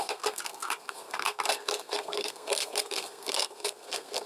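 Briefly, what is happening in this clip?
Close-miked crunching and chewing of chalk pieces coated in clay paste, a dense run of crisp crunches and crackles as the chalk is bitten and broken up in the mouth.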